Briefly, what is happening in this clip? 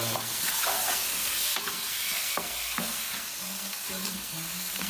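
Food sizzling and frying in a nonstick wok while a spatula stirs it.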